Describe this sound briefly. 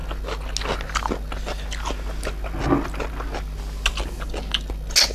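Close-up eating of snail curry.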